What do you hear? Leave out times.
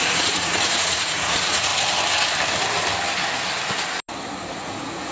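Model railway locomotives running on the layout: a steady whir of small electric motors and wheels on the track, with a faint hum.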